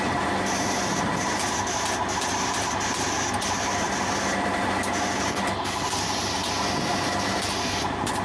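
Low steady hum with scattered light clicks and taps from upholstery work on a quilted headboard panel.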